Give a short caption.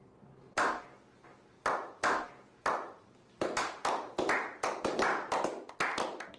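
A slow clap.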